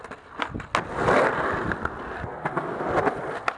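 Skateboard wheels rolling on rough concrete, broken by several sharp wooden clacks of the board popping and landing on ollies, with a louder scraping rush about a second in.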